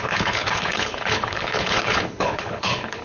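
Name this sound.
plastic bag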